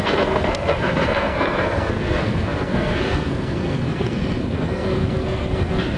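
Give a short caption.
Diesel engines of Bundeswehr M3 amphibious bridging vehicles running, a steady rumble as the vehicles drive down into the river and float off.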